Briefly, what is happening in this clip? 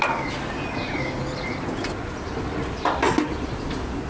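Small birds chirping.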